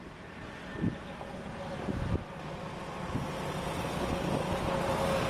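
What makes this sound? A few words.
lawn tractor engine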